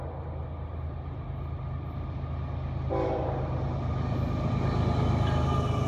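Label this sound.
freight train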